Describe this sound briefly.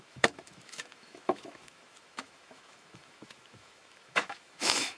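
Small axe chopping and splitting firewood into thin sticks.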